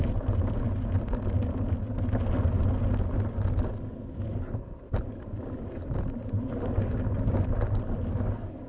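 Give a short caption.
Mountain bike riding fast down a dirt forest trail: wind rumbling over the on-bike camera's microphone, mixed with tyre and trail noise from the bumpy ground.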